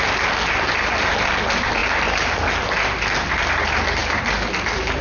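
Audience applauding steadily, a dense patter of many hands clapping in support of a dog being moved round the show ring.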